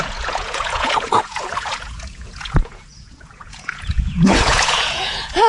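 Water sloshing and splashing around people wading and feeling under submerged structures, with a sharp knock about three seconds in. A voice calls out near the end.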